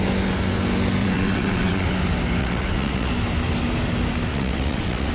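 Street traffic: a steady rumble with the hum of motor vehicle engines running, without a clear pass-by.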